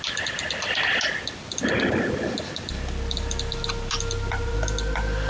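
Computer keyboard and mouse clicks: scattered short taps in small clusters, with a faint steady low hum coming in about halfway.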